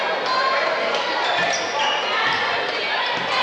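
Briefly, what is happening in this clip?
A basketball being dribbled on a hardwood gym floor, the bounces echoing in the gymnasium over the spectators' chatter.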